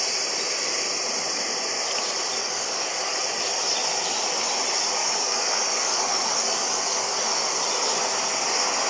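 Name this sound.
insects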